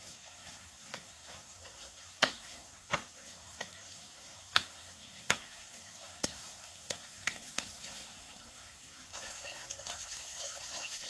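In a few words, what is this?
pond water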